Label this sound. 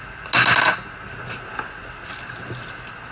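handling noise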